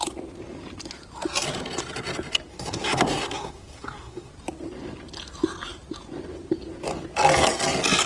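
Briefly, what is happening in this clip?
Thick freezer frost being scraped with a spoon and fingertips: a run of irregular, gritty scraping strokes, some much louder than others.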